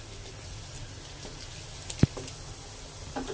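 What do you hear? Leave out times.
Crinkle-cut potato fries deep-frying in hot oil in a karahi.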